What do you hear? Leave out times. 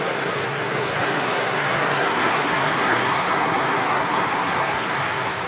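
Outdoor background noise.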